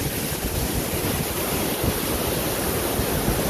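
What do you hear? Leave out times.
Ocean surf breaking and washing up a sandy beach, a steady rushing noise, with wind buffeting the microphone as a low, flickering rumble.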